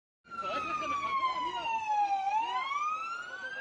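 Emergency vehicle siren wailing, starting suddenly about half a second in. Its pitch falls slowly for about two seconds, then rises again.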